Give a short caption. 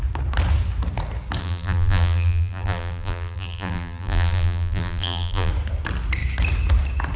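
Small balls bouncing on a hardwood sports-hall floor and being tapped with the feet in a bounce-juggling drill. Two players' irregular, overlapping thuds go on throughout.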